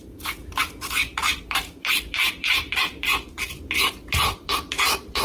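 Crushed garlic being scraped out of a stone mortar: a quick run of scraping strokes, about three a second, loudest in the middle.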